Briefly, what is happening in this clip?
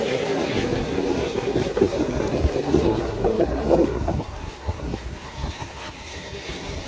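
Strong wind buffeting the microphone over the wash of rough surf breaking on the shore.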